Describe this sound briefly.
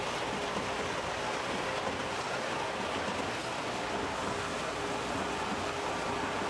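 Automated packaging line running: a steady, dense rattling hiss of small parts tumbling through a hopper, with conveyors and machinery running underneath.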